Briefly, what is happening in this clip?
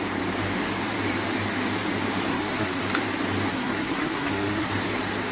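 Steady low mechanical hum with a few faint clicks.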